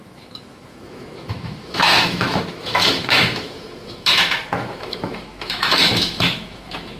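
Power-supply cables and their plastic connectors being handled and pulled through the back of a metal PC case: a run of rustles and clattering knocks, starting about one and a half seconds in and stopping shortly before the end.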